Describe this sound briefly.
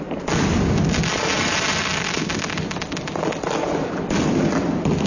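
Aerial firework shell, a 4-inch gilt palm-tree sky shot, bursting and showering stars with a dense, continuous crackle of many sharp pops.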